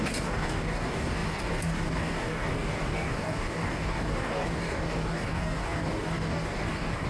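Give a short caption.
Heavy diesel engine running steadily at idle.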